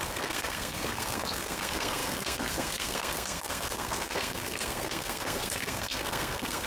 Mont-Saint-Guibert, Belgique - Very bad weather
A very bad weather in an abandoned factory. Microphones are hidden in a mountain of dusts and it's raining raining raining...